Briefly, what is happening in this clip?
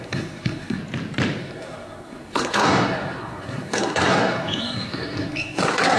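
A squash rally.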